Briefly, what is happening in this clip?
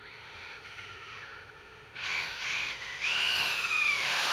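Losi 8ight-T RC truggy's brushless electric motor, on a 6S battery, whining in repeated bursts of hard acceleration. The pitch sweeps up and down with the throttle, and there are quieter gaps between runs.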